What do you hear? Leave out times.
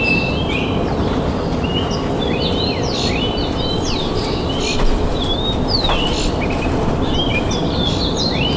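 Many small birds chirping and calling at once, a dense chorus of short high chirps and trills over a steady low background rush of outdoor noise, growing louder in places.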